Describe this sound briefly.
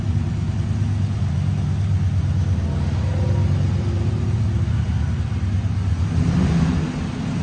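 1959 Ford F-250 pickup's engine running steadily.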